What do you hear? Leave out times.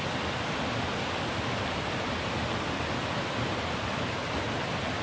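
Waterfall rushing as a loud, even wash of noise.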